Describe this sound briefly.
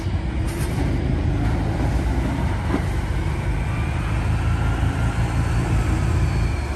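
Engines of bridge-erection boats and military vehicles running with a loud low rumble.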